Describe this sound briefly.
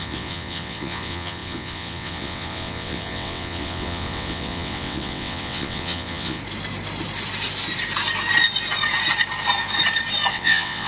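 Vintage cast-iron bandsaw, belt-driven by a portable steam engine, running with a steady low hum.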